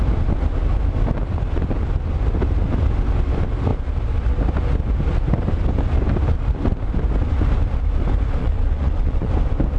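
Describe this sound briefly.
2005 Pontiac GTO's LS2 V8 running hard at track speed, heard from inside the car over heavy road and wind noise.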